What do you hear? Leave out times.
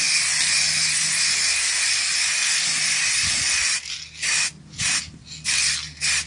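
Aerosol spray paint can hissing as paint is sprayed on in sweeping passes: a string of short bursts.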